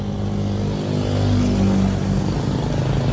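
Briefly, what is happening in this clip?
A motor vehicle passing by.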